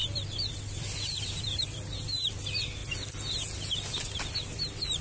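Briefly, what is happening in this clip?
Baby chicks peeping.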